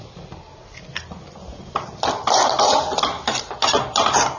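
A perforated steel skimmer ladle scraping and clattering against a metal kadai while stirring a freshly cracked egg into diced banana stem. A couple of light taps come first, then from about two seconds in a quick run of strokes, about five a second.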